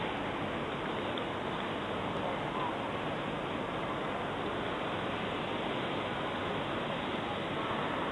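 Steady background hubbub of a crowded public space: indistinct voices blending into an even wash of noise.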